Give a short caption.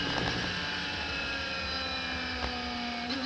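Radical SR3 race car's engine heard through the onboard camera at high revs, its pitch holding steady with slow rises and falls.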